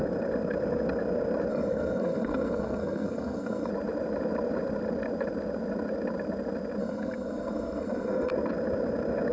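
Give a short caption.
Wind and tyre noise from a bicycle riding a paved path, picked up by a bike-mounted camera, with a few sharp clicks.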